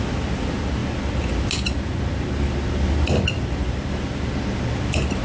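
Large tailor's shears cutting through wool suit fabric around a jacket armhole: three sharp snips of the steel blades closing, about one and a half to two seconds apart, each with a light second click just after.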